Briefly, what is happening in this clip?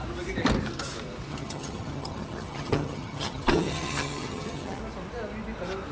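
A car door handled and shut.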